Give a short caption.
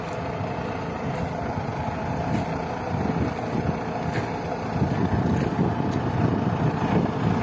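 Mahindra Arjun tractor's diesel engine running steadily under load while pulling a plough through the field, growing louder as it comes close.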